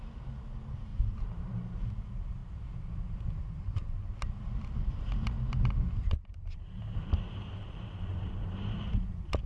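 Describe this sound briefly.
Wind from the flight buffeting the camera microphone on a tandem paraglider: a steady low rumble with scattered sharp clicks.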